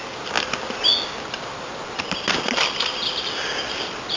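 Gary Mills Patriot bushcraft knife, a Scandi-ground carbon-steel blade, cutting through a thin stick in a chest lever grip: a few light clicks of the edge in the wood, with two sharp cracks about two and a half seconds in as the cut goes through cleanly.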